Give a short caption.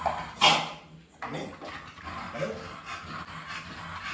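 A dog whimpering.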